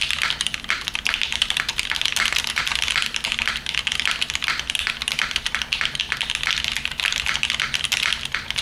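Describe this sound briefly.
Continuous fast typing on a DN Seven prototype custom mechanical keyboard: Cherry-top Tealios linear switches on an aluminium plate, GMK doubleshot ABS keycaps, case mounted on its bottom O-ring only. A dense, even stream of key clacks with no pauses, bright rather than deep.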